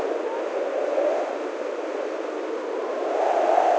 210523 1598 FR Blizzard
Blizzard !
This audio comes from a recording I made during a very windy day at Cap de la Chèvre (Brittany, France), to which I applied a hard low-cut filter to make it sound similarly as blizzard would.
Hope you like it !
howling, gust, strong, Alaska, blowing, soundscape, France, atmosphere, north-pole, Antarctic, south-pole, high-mountain, typhoon, rain, sand, storm, ambience, arctic, hurricane, Siberia, blizzard, field-recording, wind, howl, windy, snow, cyclone, ice, Brittany, Iceland